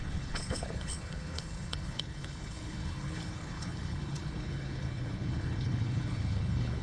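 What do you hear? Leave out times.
Road traffic running past as a steady low rumble.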